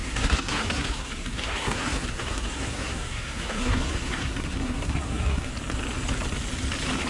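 Mountain bike speeding down a loose gravel trail: tyres crunching and crackling over stones, with the bike rattling over the rough ground and wind buffeting the microphone.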